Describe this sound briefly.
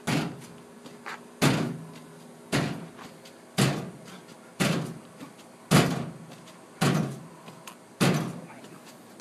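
Repeated box jumps.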